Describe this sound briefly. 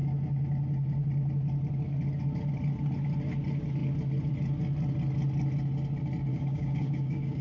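Chevrolet Camaro Z28's V8 engine idling steadily and loudly.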